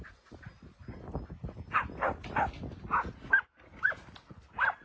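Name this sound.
dog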